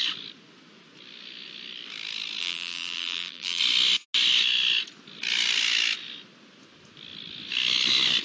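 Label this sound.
magpie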